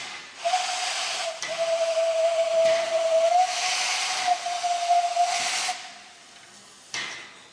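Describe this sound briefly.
Steam whistle of the ČSD class 310.0 tank locomotive 310.0134: one short blast.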